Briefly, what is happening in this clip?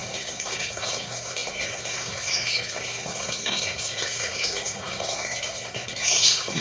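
Black-capped lory giving a few short calls over a steady hiss.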